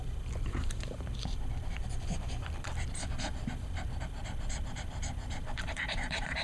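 Cavalier King Charles Spaniel mother panting rapidly, growing heavier about five and a half seconds in. This is postpartum panting while her newborn puppies nurse, which the owner says is normal after giving birth.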